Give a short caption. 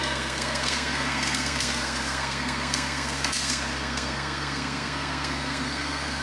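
Tractor diesel engine running steadily.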